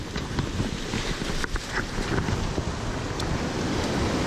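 Ocean surf washing and breaking over a rocky shoreline, with wind buffeting the microphone and a few light clicks.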